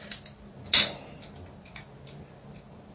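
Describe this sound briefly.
A few sharp plastic clicks and knocks as a hard-drive carrier for an HP ProLiant MicroServer Gen8 and its latch are handled and worked. The carrier does not yet seat in its bay.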